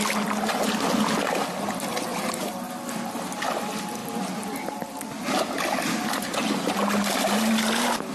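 Shallow pond water splashing and sloshing as a person wades and drags a cast net in through the water. The splashes come on and off, and the biggest are near the end.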